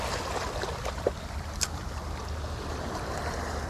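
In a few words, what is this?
waves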